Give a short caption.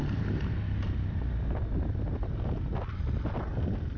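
BMW R27's 250 cc single-cylinder engine idling with a fast, even beat.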